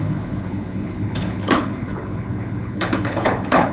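Small metal hand tools being handled and set down: a few sharp clicks and knocks, one near the middle and a quick cluster near the end, over a steady low hum.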